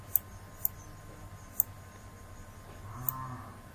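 Computer mouse clicking four times at uneven intervals while a shape is dragged and resized. A short, low hum sounds about three seconds in.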